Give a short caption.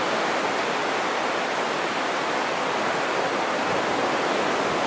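Low surf breaking and washing up a flat sand beach, a steady hiss of water.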